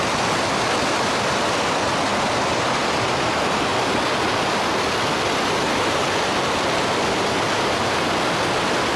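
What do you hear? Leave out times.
A mountain stream's falls cascading over boulders: a loud, steady rush of water that never lets up.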